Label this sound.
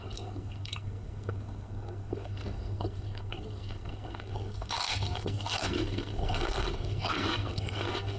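cracker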